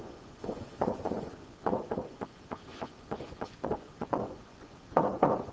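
A pen or stylus tapping and knocking against a tablet screen while someone writes by hand. The strokes come irregularly, one or two a second, a little livelier near the end.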